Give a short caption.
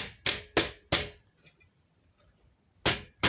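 Metal clamp-on bench vise being worked by hand, its mechanism clicking sharply in short runs of about five clicks.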